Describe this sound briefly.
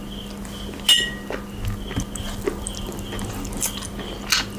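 Close-miked eating sounds: chewing and mouth noises while rice is scooped by hand from a metal plate. A few sharp metallic clinks of the hand against the plate ring briefly.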